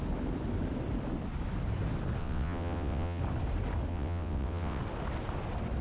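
Wind rushing over the microphone of a camera mounted on a hang glider in soaring flight. It is a steady, low rumbling wind noise with no pauses.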